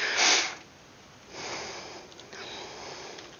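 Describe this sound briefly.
A woman breathing hard into a headset microphone, winded right after an exercise interval: a few noisy breaths.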